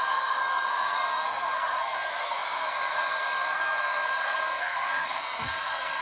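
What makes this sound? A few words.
heat gun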